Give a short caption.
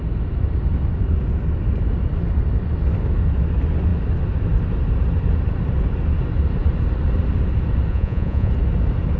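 Steady low rumble of a car driving along a road, heard from inside the moving car: road and wind noise.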